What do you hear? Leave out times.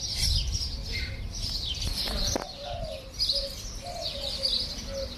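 Many small birds chirping and twittering.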